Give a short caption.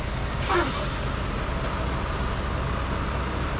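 Semi truck's diesel engine running steadily.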